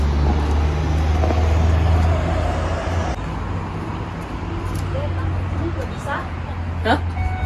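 A motor vehicle engine running steadily, heard as a continuous low hum.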